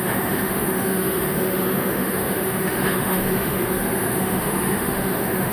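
Steady hum of a fan or motor running, with an even rushing noise behind it.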